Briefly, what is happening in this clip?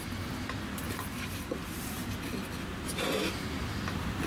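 Blade of a Cold Steel SR1 Lite folding knife carving wood, a run of scraping cuts taking off shavings.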